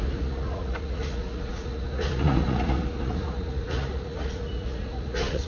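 A few soft clicks and rustles as a steel roof bracket is held against the headlining and an M6 bolt is threaded finger-tight into a captive nut, over a steady faint hum.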